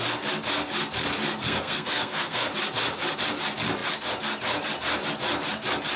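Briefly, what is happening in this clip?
Timber being hand-worked.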